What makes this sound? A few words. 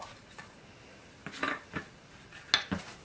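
bandsaw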